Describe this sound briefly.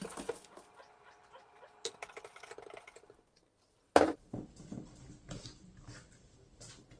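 Wire whisk stirring and scraping in a stainless steel mixing bowl as flour is sifted in for a yeast dough, with light clicks of metal on metal.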